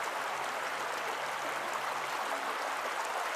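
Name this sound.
creek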